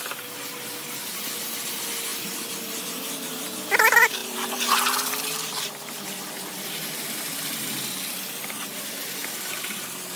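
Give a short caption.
Garden-hose spray nozzle spraying water onto an AC condenser coil, rinsing out foaming coil cleaner.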